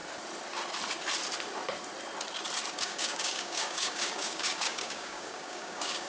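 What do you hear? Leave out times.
Wooden spoon dabbing and spreading wet chili seasoning paste over stacked perilla leaves: faint runs of quick, small wet taps and clicks in several spells with short pauses between.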